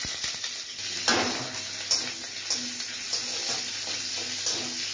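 Sliced onion sizzling steadily as it fries in hot oil in a metal kadai, with occasional clicks and scrapes of a spatula stirring it.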